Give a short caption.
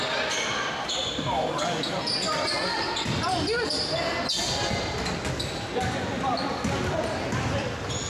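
Basketball being dribbled on a hardwood gym floor, with sneakers squeaking and players and spectators calling out indistinctly, all echoing in a large gymnasium.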